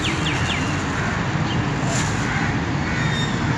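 A bird calling a quick run of short, sharp notes in the first half-second, over steady outdoor background noise, with a brief crinkle of a plastic bag about one and a half seconds in.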